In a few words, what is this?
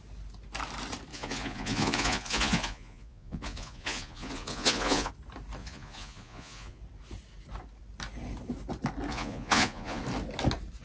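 tissue paper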